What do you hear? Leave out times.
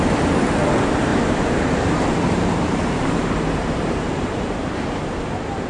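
Busy street ambience.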